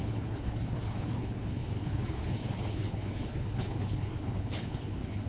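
A steady, low engine hum, with wind noise on the microphone.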